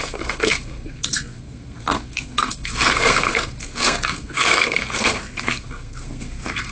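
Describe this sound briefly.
Close-miked eating of crunchy snack food: crisp bites and crunching chews in quick, irregular clusters.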